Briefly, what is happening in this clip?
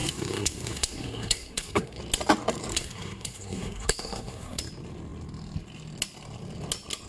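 Astral Spriggan and Guilty Longinus Beyblade Burst spinning tops whirring and scraping on a plastic stadium floor, with many small clacks. The sound dies down to a quieter stretch of sparse ticks as one top spins on alone.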